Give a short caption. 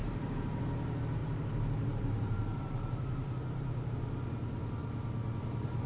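Mercedes-Benz NG 265 city bus with a ZF Ecolife automatic gearbox under way, heard from inside the passenger cabin: a steady engine drone.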